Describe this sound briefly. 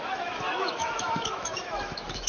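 Indoor handball game sound in a large arena: many voices shouting and calling at once, with sharp smacks of the handball bouncing on the court floor scattered throughout.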